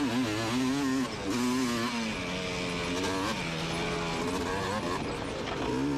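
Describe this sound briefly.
Sport ATV engine revving up and down continuously while ridden hard in a race, its pitch rising and falling again and again with the throttle.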